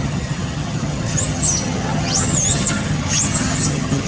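Infant monkey giving repeated high-pitched squealing calls, each rising and falling, about one a second.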